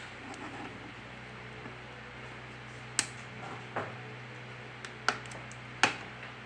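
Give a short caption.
Sharp, short clicks and snaps, about eight at irregular intervals, as a thin opening tool pries the back cover off a BQ Aquaris C phone around its edge, the cover's clips popping loose.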